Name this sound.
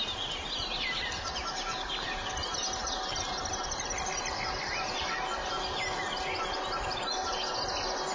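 birds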